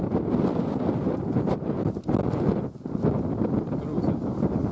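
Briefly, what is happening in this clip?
Wind buffeting the microphone.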